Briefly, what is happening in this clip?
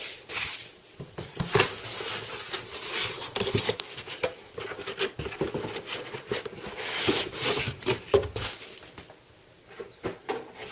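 Packaging being handled: foam packing sheets and plastic wrap rustling and crinkling irregularly.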